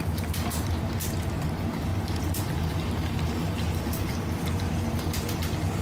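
A small dog eating from a ceramic bowl: irregular wet chewing and sharp clicks of food and teeth against the bowl, over a steady low hum.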